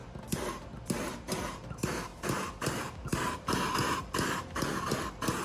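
Handheld gas torch flame hissing as it is swept back and forth over curing epoxy resin to pop a bubble near the surface. The hiss swells in repeated pulses that come faster and faster, from under two a second to about three.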